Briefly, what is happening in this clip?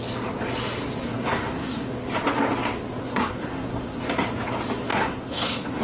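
Light handling noises from a foam model airplane being moved and set down on a couch.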